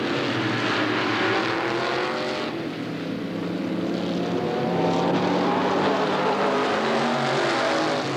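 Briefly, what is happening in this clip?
Engines of a pack of modified stock cars racing around an oval, many engine notes rising and falling as the cars pass.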